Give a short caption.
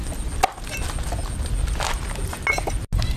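Steel cleaver chopping a banana blossom on a wooden chopping board: a few sharp knocks of the blade hitting the board.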